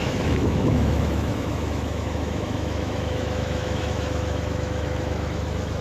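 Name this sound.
wind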